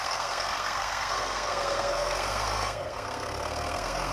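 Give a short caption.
MTZ Belarus tractor's diesel engine running hard under load while pulling a tree stump out on a cable.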